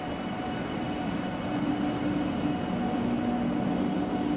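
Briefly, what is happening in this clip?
500 series Shinkansen pulling out and accelerating past, its electric traction motors whining over the rumble of the cars rolling by. The whine holds a steady pitch.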